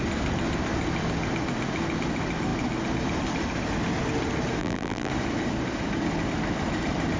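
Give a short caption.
Class 37 diesel locomotive's English Electric V12 engine running steadily as the locomotive approaches and draws past.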